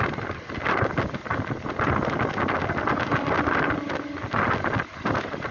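Wind buffeting the microphone from the window of a moving vehicle, in uneven gusts, with the vehicle's running noise underneath.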